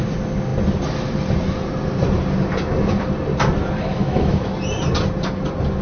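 Passenger train running along the track: a steady low rumble with a steady hum, broken by a few sharp clicks about two and a half and three and a half seconds in and a cluster of them around five seconds.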